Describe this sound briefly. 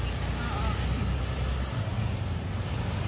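Steady engine rumble and road noise of a moving open-sided motorized tricycle, heard from the passenger seat with traffic around it.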